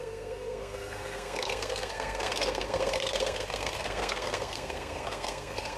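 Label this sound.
hand mixer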